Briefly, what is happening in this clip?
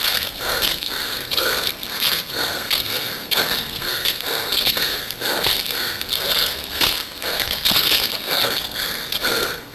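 Footsteps crunching on dry leaves and stones on a rocky forest trail, at a steady walking pace, over a steady high hiss.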